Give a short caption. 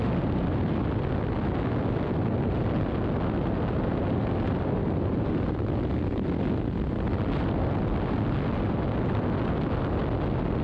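Freefall wind rushing over a skydiver's helmet-camera microphone: a loud, steady, deep rush that does not change.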